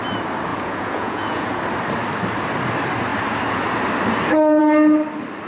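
A train running past with a steady noise, then about four and a half seconds in one short horn blast on a single note, the loudest sound.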